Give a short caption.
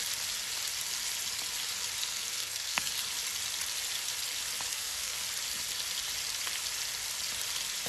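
Chicken thigh pieces frying in oil in a hot pan, with a steady sizzle and a few light clicks.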